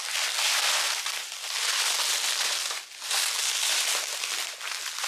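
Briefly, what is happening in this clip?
Plastic bubble wrap crinkling and rustling as it is pulled open and handled to unwrap a package, in several loud bouts.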